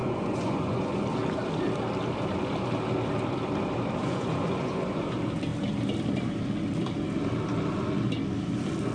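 Steady roar of a commercial wok stove's gas burner at full flame, with food sizzling in the wok. A few light clinks of a metal ladle against the wok come near the end.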